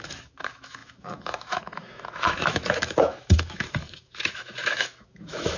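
Small toy box packaging being handled and opened: crinkling and tearing with scattered light clicks, and one dull knock about halfway through.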